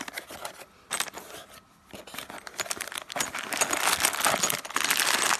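A cardboard box is handled open and a clear plastic bag of metal bolts and screws is rummaged inside it: crinkling plastic with small metallic clicks. The sound grows denser and louder from about halfway on.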